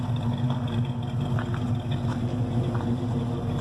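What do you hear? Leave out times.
Truck engine running steadily at idle, an even low-pitched hum with no revving.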